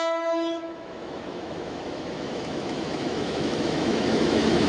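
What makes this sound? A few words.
freight train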